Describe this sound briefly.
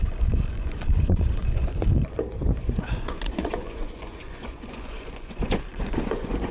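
Gravel bike rolling along a dirt forest trail: tyres on dirt, with frequent short knocks and rattles as it rides over bumps, over a steady deep rumble.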